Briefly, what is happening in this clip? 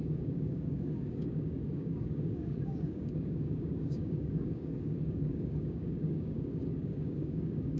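Steady low rumble of airliner cabin noise in cruise, engines and airflow heard from a window seat inside the cabin, with a few faint ticks over it.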